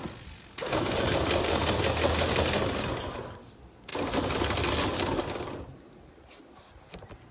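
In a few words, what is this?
anchor windlass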